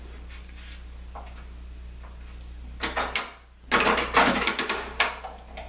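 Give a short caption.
Wooden blocks, a plywood workpiece and rapid-action clamps being handled and set on a work table.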